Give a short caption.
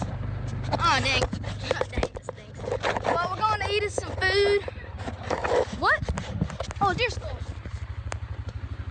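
Indistinct voices talking over a steady low hum, with scattered knocks and taps.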